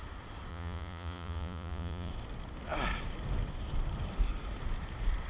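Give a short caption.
Wind buffeting the microphone as a gusty low rumble.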